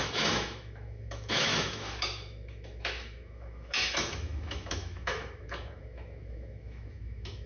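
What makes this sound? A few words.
power tool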